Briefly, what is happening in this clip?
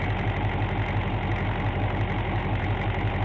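GM 6.5-litre turbo diesel V8 idling steadily with an even, rapid diesel clatter, its injection timing set to the 8-degree spec.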